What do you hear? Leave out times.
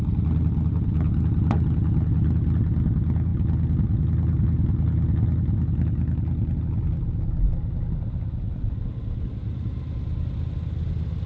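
A 1949 Ford F1 pickup's flathead V8 with Offenhauser heads idling steadily through its dual exhaust, with a low, even rumble and small swells in level.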